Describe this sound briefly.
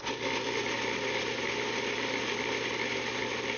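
A few plastic clicks and knocks as a food processor's lid and feed-tube pusher are fitted.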